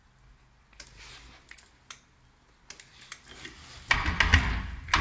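A metal door knob being turned slowly, giving scattered faint clicks, then louder rattling and knocking from about four seconds in as the knob and door are worked.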